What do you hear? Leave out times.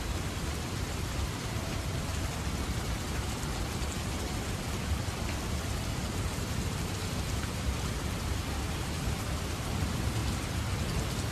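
Heavy rain pouring steadily, with thunder rumbling low underneath.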